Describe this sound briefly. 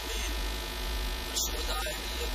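Steady electrical buzz with mains hum, carried through the sound system.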